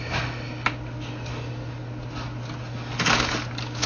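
Packaging and parts being handled while unboxing: soft rustling with a sharp click about a second in and a louder burst of rustling near the end.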